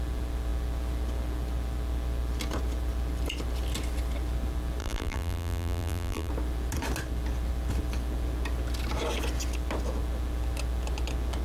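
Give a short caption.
Scattered small clicks and light scrapes of a hobby knife blade working a plastic handrail strip loose from a plastic N scale locomotive shell, heard over a steady low hum.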